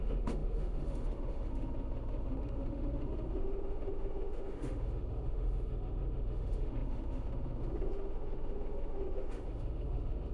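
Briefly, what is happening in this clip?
Tümosan 6065 tractor's diesel engine running, heard from inside the cab while it reverses a trailer.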